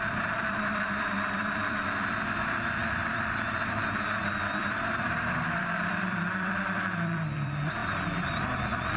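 Quadcopter's electric motors and propellers, heard from the GoPro on its frame, giving a steady loud buzzing whine. In the last few seconds the pitch wavers up and down as the motors change speed.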